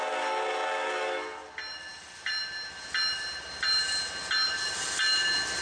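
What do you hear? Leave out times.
Diesel freight locomotive's air horn sounding three blasts.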